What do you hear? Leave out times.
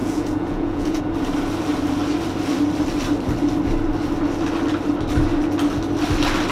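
A cardboard box being slit open and unpacked.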